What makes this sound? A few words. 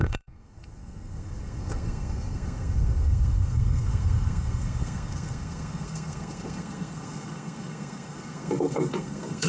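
wire handling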